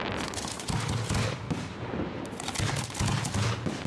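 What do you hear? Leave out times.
Professional display fireworks: shells launching from mortars and bursting in a rapid, overlapping barrage of sharp bangs and cracks.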